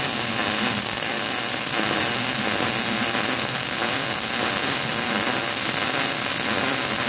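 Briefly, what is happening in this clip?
Electric arc welding, crackling steadily as a weld bead is run along the seams of a sheet-steel trough after tacking.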